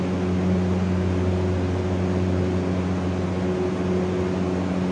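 Steady low electrical hum with a constant hiss underneath, unchanging throughout.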